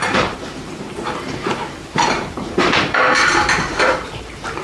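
Porcelain plates clinking and scraping on a glass tabletop as two small dogs eat and lick from them. Irregular light knocks, with a louder clatter about three seconds in.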